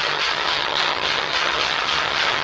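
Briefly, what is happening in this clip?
Baldwin 4-6-2 light Pacific steam locomotive working under steam as it approaches, its exhaust chuffing in a quick, steady rhythm.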